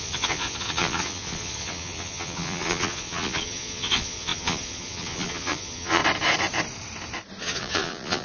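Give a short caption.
Marble quarry machinery: a steady hiss and rasp with scattered knocks and clicks.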